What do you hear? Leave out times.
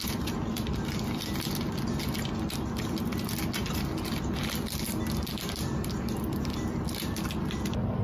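Scissors snipping through a plastic mailer bag and parcel tape, with the plastic crinkling and rustling in quick, irregular strokes. Before that, light clicks and taps of pens being handled on a desk.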